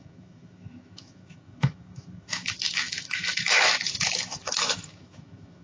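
An Upper Deck hockey card pack wrapper being torn open and crinkled by hand, heard as a cluster of crackly rips from about two and a half to five seconds in. A single sharp click comes about one and a half seconds in.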